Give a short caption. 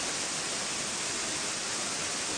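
Steady, even rushing outdoor noise like running water.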